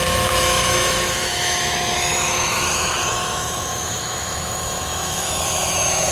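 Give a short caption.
Scale radio-controlled MD500D model helicopter in flight: a steady whine from its motor and spinning rotors.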